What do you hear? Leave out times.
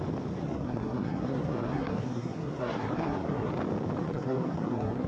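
Steady running noise of a motorcycle ridden at speed, mixed with wind rushing over the phone microphone.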